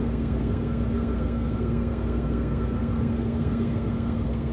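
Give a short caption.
Jet airliner cabin noise in flight, heard from inside the cabin: a steady rush of engine and airflow noise with a constant low hum and a faint higher whine.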